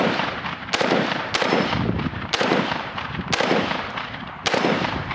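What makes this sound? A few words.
shotgun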